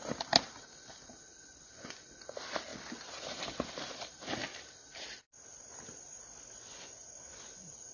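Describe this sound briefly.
A steady high-pitched insect drone, crickets or cicadas.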